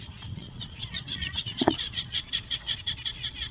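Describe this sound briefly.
A steady high-pitched chorus of small calling animals from the rice paddy.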